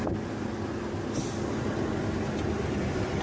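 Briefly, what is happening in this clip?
Scania 124 truck's six-cylinder diesel running steadily, heard from inside the cab with tyre and road noise and small sharp cab rattles.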